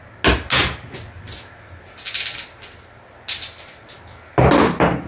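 Dice and casino chips clicking as they are handled, then, near the end, a pair of dice thrown down a felt craps table, tumbling and knocking against the back wall in a quick clatter.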